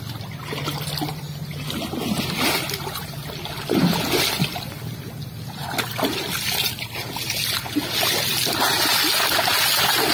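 Pond water splashing and sloshing as a person wading in it sweeps an arm through the surface, in irregular splashes that grow louder and busier near the end.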